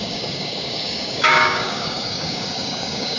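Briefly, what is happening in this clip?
Rice boiling hard in an aluminium pot under a plate lid, a steady hiss.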